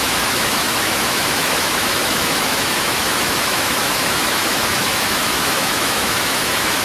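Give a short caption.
Twin Falls, a two-stream waterfall cascading down rock ledges: a steady, unchanging rush of falling water.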